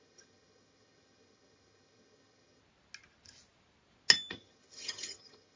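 Small steel lock-picking tools being handled and set down. Two light clicks come first, then a sharp metallic clink with a brief ring about four seconds in, a second click, and a short rustle.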